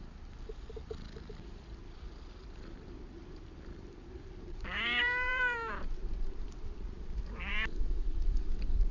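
A cat meowing twice: one long meow that rises and falls about halfway through, then a short meow about two seconds later. Low rumbling on the microphone grows near the end.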